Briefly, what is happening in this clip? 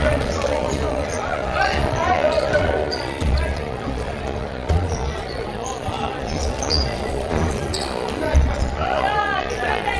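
Basketball bouncing on a hardwood gym floor during play, with spectators' voices and shouts around it in a large gym.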